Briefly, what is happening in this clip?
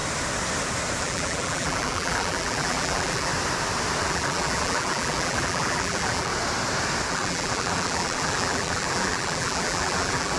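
Steady rush of flowing river water, an even hiss.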